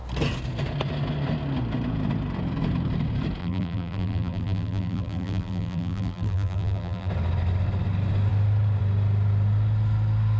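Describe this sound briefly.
A 30 hp tiller outboard motor running with the boat under way, its pitch and loudness stepping up several times as the throttle is opened, over a rush of water and wind.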